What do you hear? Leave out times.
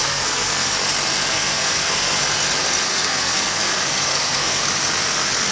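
Industrial carpet overlock (serging) machine running: a steady mechanical whir with a hiss.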